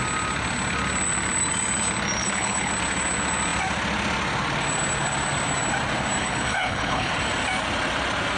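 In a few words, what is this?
fire engine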